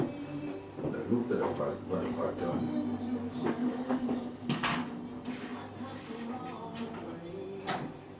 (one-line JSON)
{"title": "die schänke - die schänke, essen-frohnhausen", "date": "2010-05-10 23:20:00", "description": "die schänke, essen-frohnhausen", "latitude": "51.45", "longitude": "6.97", "altitude": "97", "timezone": "Europe/Berlin"}